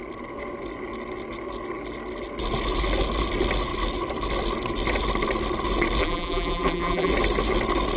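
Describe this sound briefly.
Mountain bike riding, heard from a camera on the bike: steady tyre noise and rattling of the bike.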